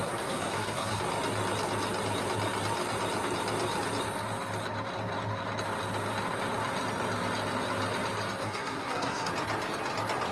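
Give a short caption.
A few light clicks.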